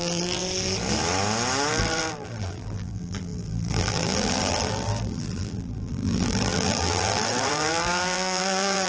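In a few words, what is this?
car engine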